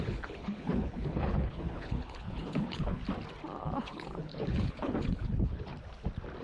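Wind buffeting the microphone over water slapping against a small boat's hull, with scattered knocks and rustling.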